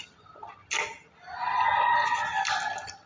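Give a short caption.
Wet mouth sounds of a person eating palabok rice noodles.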